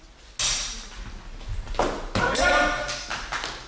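Steel sword blades clash with a sudden ringing clang about half a second in, followed a second or so later by a man's loud shout, both echoing in a large hall.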